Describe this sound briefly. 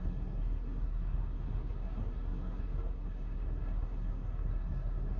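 Cabin noise inside a Eurocopter EcoStar (EC130) helicopter in steady flight.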